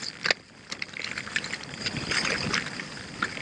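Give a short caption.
Salomon cross-country skis sliding fast over snow, a continuous hiss broken by uneven crunching and scraping.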